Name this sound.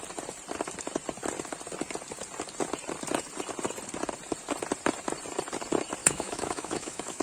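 rain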